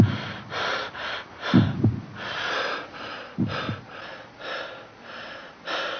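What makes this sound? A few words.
breathing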